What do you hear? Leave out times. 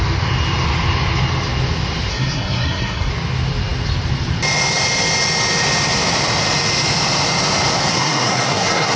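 Jet airliner engines running with a steady rumble and a high whine as the airliner comes in low to land with its gear down.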